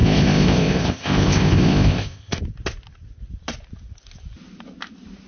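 Thick ice crunching and cracking as it is broken off a frozen car, loud for about two seconds. After that come a few scattered sharp cracks and ticks.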